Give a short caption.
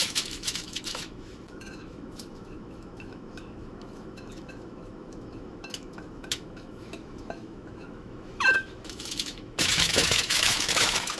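Light clinks and scrapes of tongs and a spoon against a ceramic plate.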